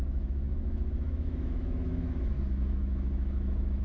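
Jeep Grand Cherokee WJ's 2.7 CRD five-cylinder turbodiesel driving at low revs, heard from inside the cabin as a steady low drone. The engine note shifts slightly about halfway through.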